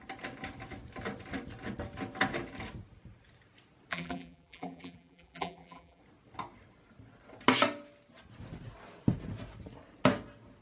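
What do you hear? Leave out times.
Hand screwdriver backing motherboard screws out of a steel PC case.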